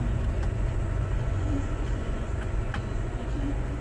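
A plastic wiring connector snapping into a socket on the back of an aftermarket Android car stereo: one sharp click about three seconds in, over a steady low background rumble.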